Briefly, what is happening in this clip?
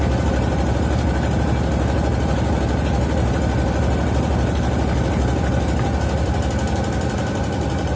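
Consul CWE13AB 13 kg top-load washing machine spinning its basket in the spin stage: a steady motor hum with a low drone.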